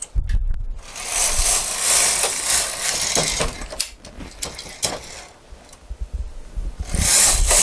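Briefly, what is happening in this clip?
Carriage of a single-bed domestic knitting machine pushed across the needle bed to knit rows.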